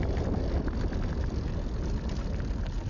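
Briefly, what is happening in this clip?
Wind buffeting a helmet- or chest-mounted GoPro's microphone during a mountain bike descent, a heavy low rumble.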